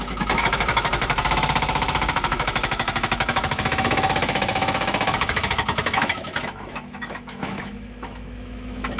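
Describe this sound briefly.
Backhoe-mounted hydraulic breaker hammering rock in rapid blows, in bursts.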